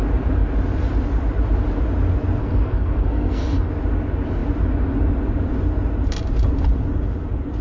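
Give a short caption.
Road and engine noise heard from inside a moving shuttle van's cabin: a steady low rumble with a faint hum, and a few faint ticks.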